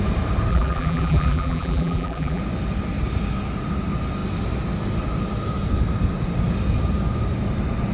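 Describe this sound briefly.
Distant Beech C-99's twin turboprop engines running on the runway: a steady turbine whine over a low rumble.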